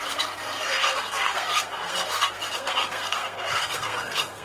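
A spoon stirring melted butter, sugar and honey in a stainless steel saucepan, scraping the bottom and sides of the pan in quick repeated strokes, about two a second. The sugar has just melted and the butterscotch sauce is being brought to the boil.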